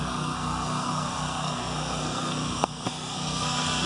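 A motor running steadily, a low hum with an even pulse, with two short clicks about three seconds in.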